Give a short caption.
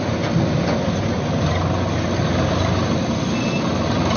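Diesel engines of a Swaraj 744 FE tractor with a loaded trolley and of a JCB backhoe loader close by, a steady low drone throughout.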